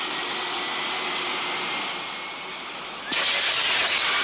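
Jet airliner's engines running with a steady rushing noise and a faint high whine; a little over three seconds in, the noise jumps suddenly louder and harsher.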